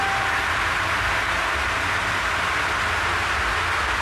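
Steady background hiss during a pause in speech, with a brief faint high tone during the first half second.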